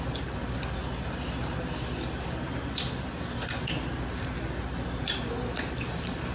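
Sushi being chewed close to the microphone: a handful of sharp, wet mouth clicks and smacks, scattered irregularly over a steady low room hum.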